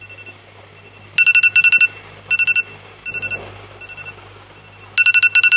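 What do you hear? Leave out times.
Phone alarm ringtone sounding as short repeated beeps in a looping pattern that swells and fades, waking a sleeper.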